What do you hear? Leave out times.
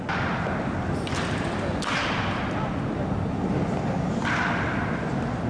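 Baseball bat striking balls during batting practice.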